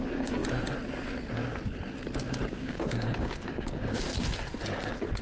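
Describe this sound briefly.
Electric mountain bike riding fast down a leaf-covered dirt trail: tyres rumbling over the ground, with frequent sharp knocks and rattles from the bike over bumps.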